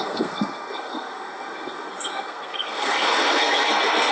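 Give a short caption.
Wild birds chirping.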